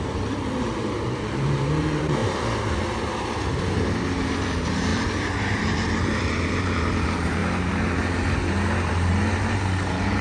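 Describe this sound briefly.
Off-road 4x4 engines running and revving as the vehicles climb through snow: a steady low hum with the pitch rising and falling again and again.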